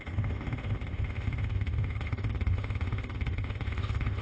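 Light helicopter in flight, heard inside the cabin: a steady engine and rotor drone with a strong low hum and a fast, even pulsing from the blades.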